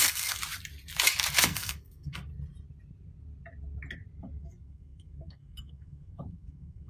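Plastic bag crinkling loudly for about two seconds as a part is pulled out of it, then a few faint clicks and taps as a 3D printer's spool holder is set onto its frame.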